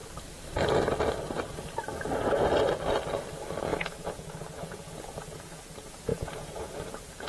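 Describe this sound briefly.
Water moving around a submerged SJ4000 action camera in its waterproof case, heard muffled through the housing. It comes as irregular sloshing, rumbling bursts.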